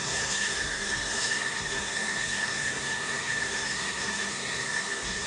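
Kitchen tap running steadily, a rushing hiss with a thin steady whistle through it, as raw chicken fillets are rinsed under the stream.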